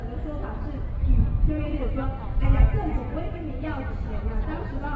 Chiang Kai-Shek Memorial Hall - Protest
Off factory workers to protest on behalf of the connection description published, Traffic Noise, Sony PCM D50 + Soundman OKM II